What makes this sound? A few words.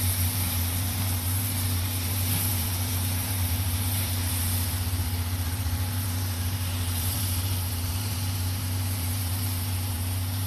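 steam locomotive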